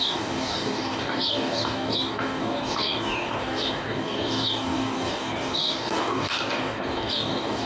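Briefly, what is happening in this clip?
Tennis balls struck by rackets on a hard court, heard as several sharp pops spread through the rally. A small bird chirps over and over throughout, over a steady low hum.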